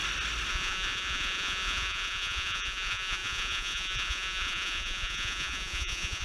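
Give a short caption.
Racing kart engine running hard at speed, heard from a camera on the kart itself, with wind rumbling over the microphone. The drone holds steady with small rises and falls in pitch as the kart goes through the corners.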